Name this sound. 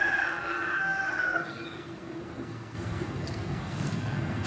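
rooster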